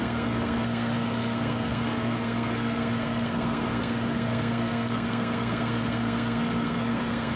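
Steady hum of a running room appliance, even in level throughout, with a few faint ticks scattered through it.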